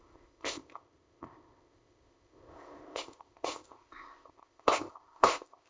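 Small pump spray bottle of facial mist sprayed in five short bursts, the last two the loudest.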